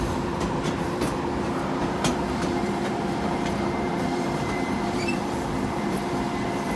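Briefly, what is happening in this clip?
Narrow-gauge mountain passenger train rolling through a tight curve: a steady rumble from the cars, with the steel wheels squealing against the rail in several long, held tones.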